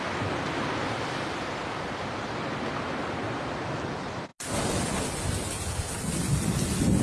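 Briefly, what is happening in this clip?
Steady rushing wind and sea noise.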